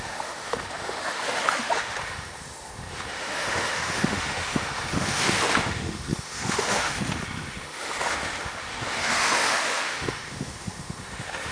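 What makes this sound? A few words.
surf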